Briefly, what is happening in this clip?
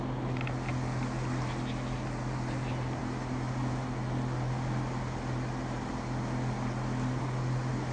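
Motorboat engine running steadily at cruising speed, an even low hum, with wind and water rushing past the hull.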